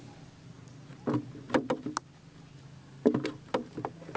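Cucumber pieces dropped one at a time into a clear plastic jar. The result is a series of short knocks in two groups, about a second in and again about three seconds in.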